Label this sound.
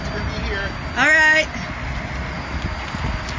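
wind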